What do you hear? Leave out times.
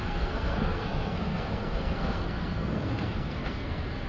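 Wind buffeting the microphone of a camera carried on a moving bicycle, a steady low rumble with riding noise underneath and a few faint ticks.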